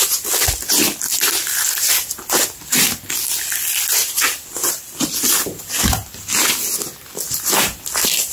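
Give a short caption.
Hands squeezing, folding and pinching a large batch of thick pink clay slime mixed with foam beads. It makes a fast, irregular run of sharp sticky clicks and crackles.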